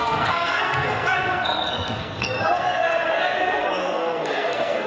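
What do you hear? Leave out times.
Indoor futsal play in an echoing sports hall: players' shouts and calls, with repeated sharp thuds of the ball being kicked and bouncing on the wooden floor.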